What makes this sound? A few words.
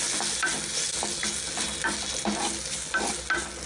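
stirring food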